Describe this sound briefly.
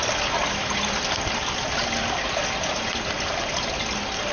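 Steady trickling and splashing of water circulating in a fish tank.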